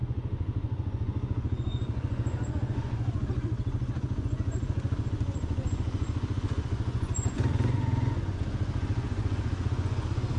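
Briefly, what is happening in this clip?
Motorcycle engine running steadily at low speed in slow traffic, with road and wind noise on the helmet microphone.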